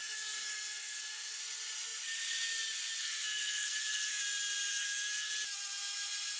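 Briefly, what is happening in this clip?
Electric angle grinder with a sanding disc running against a wooden sword grip: a steady motor whine over the hiss of abrasive on wood. After a cut, the grip is sanded by hand, a dense gritty rubbing.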